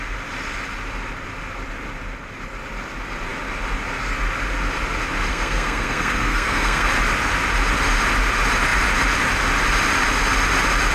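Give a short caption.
Honda CBF500 motorcycle on the move, heard through a helmet-mounted camera.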